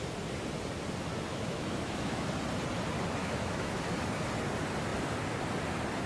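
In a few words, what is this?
river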